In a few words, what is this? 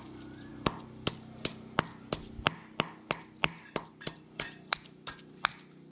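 mortar and pestle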